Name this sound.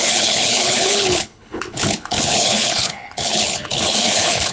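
toy motor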